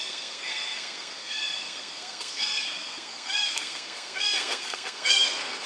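Short, high, clear animal calls repeated about once a second, faint, growing louder and more run together about four and a half seconds in.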